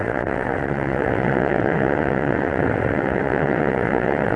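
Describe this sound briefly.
Large assembly applauding, heard on an old film soundtrack with a low steady hum.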